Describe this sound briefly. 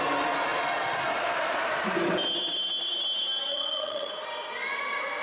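Shouting and chanting voices of players and supporters in an echoing indoor gym during a volleyball rally.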